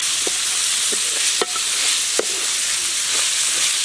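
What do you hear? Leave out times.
Chopped vegetables sizzling in oil in a metal pan while being stirred with a wooden spoon, which knocks against the pan several times.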